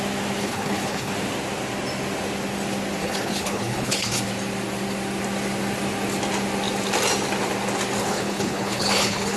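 Ford Grand Marquis 4.6-litre V8 idling with a steady hum; a lower tone joins about three and a half seconds in, and a few sharp clicks come through.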